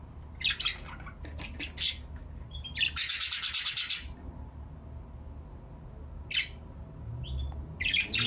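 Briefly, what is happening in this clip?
A group of budgerigars chirping and chattering in short bursts of high, rapid warbling, with brief pauses between the bursts.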